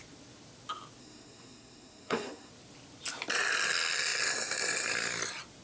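A shot of goryangju knocked back: a short sharp knock about two seconds in, as of a shot glass set down on the table, then a long harsh hiss of breath through clenched teeth lasting about two seconds, the reaction to the burn of the strong liquor.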